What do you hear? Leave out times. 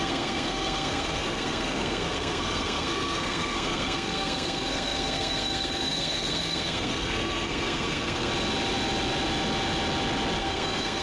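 Loud cabin noise of a turbine helicopter in flight: a steady rushing drone with several high, steady whining tones from the turbine on top.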